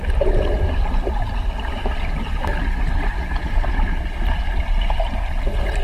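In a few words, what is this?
underwater ambience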